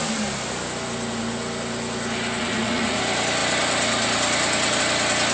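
Ford Mustang engine idling steadily just after being started.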